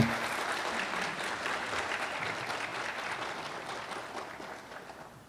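Audience applauding, faint and spread out, with the applause fading away about five seconds in.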